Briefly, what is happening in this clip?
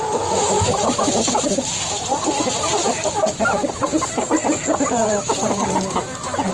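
A flock of free-range chickens, roosters and hens, clucking continuously as they forage.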